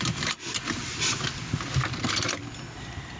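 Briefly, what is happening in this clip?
Interior rattling and clicking inside a moving car's cabin: irregular sharp clicks and crackles over a low road and engine rumble.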